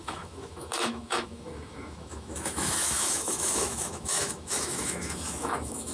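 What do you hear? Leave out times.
Cross-stitch fabric and thread being handled close to the microphone: irregular rustling and rubbing.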